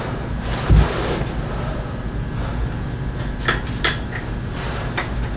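Handling sounds of a wooden recurve bow being strung as the string is seated in the limb-tip grooves. A dull low thump comes about half a second in, then a few light clicks and taps.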